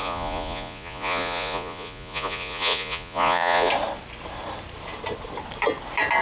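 Hand-handling noise of a motorcycle speed sensor's wire and plastic connector being worked through a tight gap: light rustling and small clicks and taps, with a short louder rush of noise about three seconds in and a few sharper clicks near the end.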